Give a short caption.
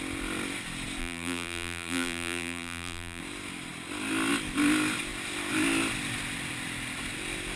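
Dirt bike engine being ridden, its note rising and falling again and again with the throttle.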